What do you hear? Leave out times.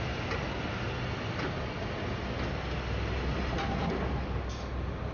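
Truck assembly-hall ambience.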